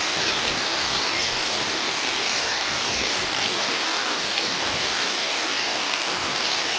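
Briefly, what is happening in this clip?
Heavy rain pouring steadily onto river water, boat roofs and leaves: a dense, even hiss.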